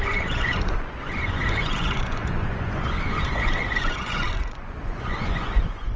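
Spinning fishing reel being cranked, its gears whirring in spells as line is wound in, over a steady rumble of wind on the microphone.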